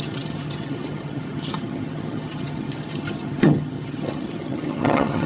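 A canoe being flipped over by hand onto the grass: a heavy hollow thump of the hull about three and a half seconds in, then a second clatter of knocks near the end. A few light clicks of handling come before.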